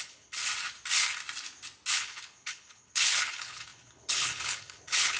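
Dry crushed instant noodles (Maggi) crunching and rustling in a bowl as a hand presses a batter-coated paneer piece into them, in several short scratchy bursts.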